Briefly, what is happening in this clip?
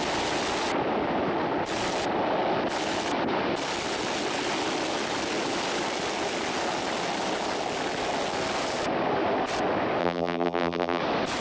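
Strings of firecrackers going off in a dense, unbroken rapid-fire crackle of bangs.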